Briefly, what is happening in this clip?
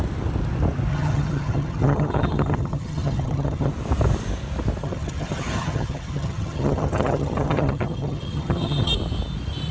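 Wind rushing over the microphone on a moving motorbike in dense scooter traffic, with engines running throughout.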